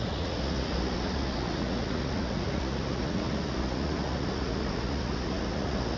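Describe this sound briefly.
Loud, steady rush of river whitewater pouring through a big rapid and over a waterfall.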